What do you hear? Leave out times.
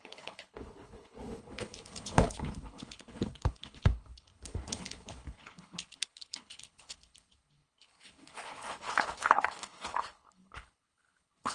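A chihuahua moving about and handling a snack, heard as rustling, crinkling and tearing with scattered clicks. Several knocks stand out.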